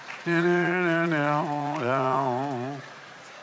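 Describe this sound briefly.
A man's voice doing a vocal drum roll.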